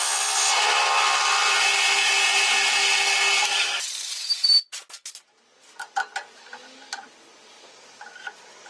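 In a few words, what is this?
lathe drilling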